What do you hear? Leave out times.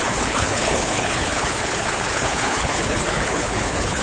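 Steady loud rush of floodwater churned aside by a vehicle driving through a flooded street.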